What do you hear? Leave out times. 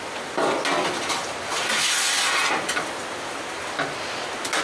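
A scattering of sharp knocks and clatters as dishes and utensils are handled and set down.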